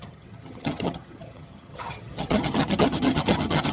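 Cauliflower florets grated on the finest side of a stainless-steel box grater: rasping scrapes, a few about a second in, then a fast, louder run of strokes through the second half.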